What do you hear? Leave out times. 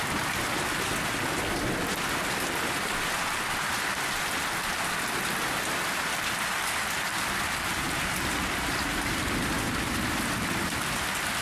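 Steady rain falling on broad tree leaves, an even hiss of many drops.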